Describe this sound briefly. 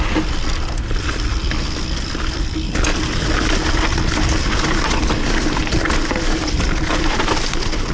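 Mountain bike ridden fast down a dirt downhill trail: a steady low rumble of wind on the action camera's microphone, with frequent knocks and rattles of the tyres and bike over bumps.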